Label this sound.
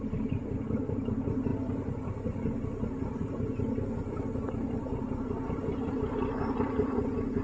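diesel locomotive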